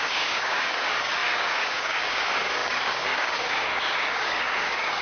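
Audience applauding: dense, steady clapping that holds at one level.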